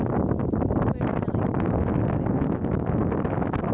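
Wind buffeting the camera microphone, a steady rumbling noise with no clear pitch.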